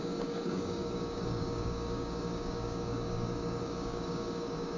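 ClimateMaster geothermal heat pump running with a steady hum made of several fixed tones, the unit working normally.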